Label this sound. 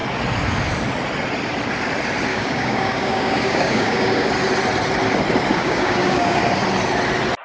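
traffic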